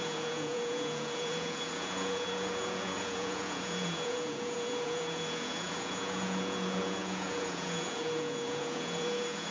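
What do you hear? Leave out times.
Upright bagless vacuum cleaner running on carpet, a steady whine whose lower tone wavers as it is pushed back and forth.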